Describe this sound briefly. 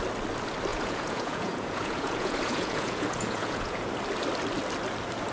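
Yoshino River rapids rushing steadily.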